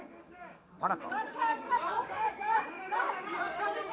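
Several people talking over one another, after a brief lull at the start.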